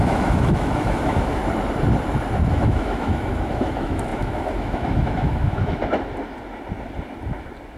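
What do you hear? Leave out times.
Irish Rail 22000 class diesel multiple unit, two units coupled, passing at speed without stopping.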